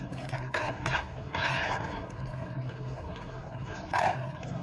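Thick palm-nut sauce being poured and scraped from a bowl into a pot of stew, with a few light clicks of the bowl against the pot, a short wet pouring hiss just under two seconds in, and a louder clack about four seconds in, over a steady low hum.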